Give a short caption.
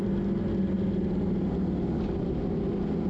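Motor vehicle engine running steadily under road noise, its pitch drifting gently up and down as the speed changes.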